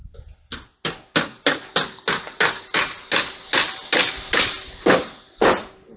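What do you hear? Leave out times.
Hammer nailing metal fascia trim.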